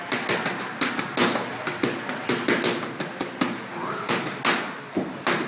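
Boxing gloves smacking against focus mitts in fast, irregular combinations of sharp slaps, about three or four a second.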